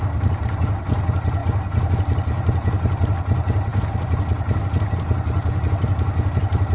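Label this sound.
UTV engine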